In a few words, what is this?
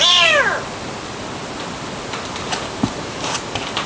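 kitten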